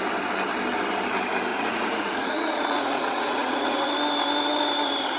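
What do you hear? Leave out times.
DeWalt battery-powered chainsaw ripping lengthwise through a wooden beam: a steady electric motor whine over the rasp of the chain in the wood, the pitch wavering as the saw loads up in the cut.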